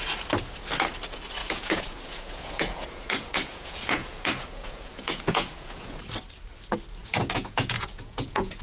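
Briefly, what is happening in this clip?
Bamboo poles and split bamboo knocking and clattering as they are handled and laid in place.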